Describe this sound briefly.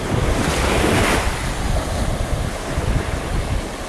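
Small sea waves washing, with wind buffeting the microphone.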